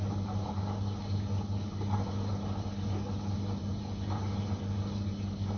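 Samsung front-loading washing machine running mid-cycle on a 40° delicates wash, giving out a steady low mechanical hum.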